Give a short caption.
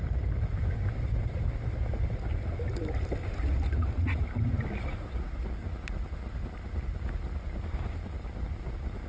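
Underwater river sound heard through a submerged camera: a steady low rumble of moving water, with scattered small clicks, knocks and bubbling.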